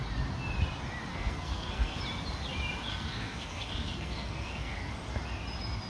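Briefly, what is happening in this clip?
Small birds chirping in short, scattered calls over a steady low outdoor background noise.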